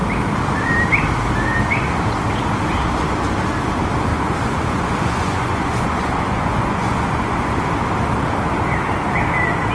Rue de lEtoile, Uccle, Belgique - cars are back 2
cars are back and corona is not finished
14 April, ~11:00